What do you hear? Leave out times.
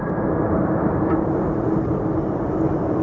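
Jet airliner engines rumbling steadily.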